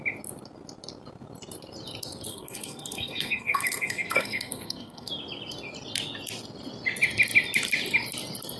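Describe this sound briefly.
Small songbirds chirping at a bird feeder.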